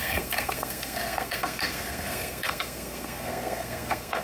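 Small bench vise being cranked tight by its sliding T-handle: a few light, irregular metal clicks and ticks, the sharpest about two and a half seconds in and a pair near the end.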